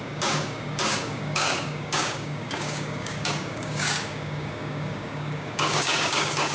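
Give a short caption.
Metal spatulas chopping and scraping ice cream and cake on a frozen steel cold plate: rapid metal-on-metal clicking.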